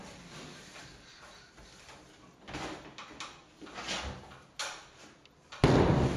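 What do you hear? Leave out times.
Plastering trowel scraping and spreading sand-and-plaster render into a wall chase in short, irregular strokes.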